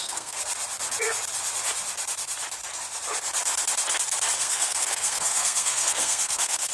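Radio static from a spirit box sweeping through stations: a loud, steady hiss with a fast, even flutter, played while it is listened to for an answer to a question.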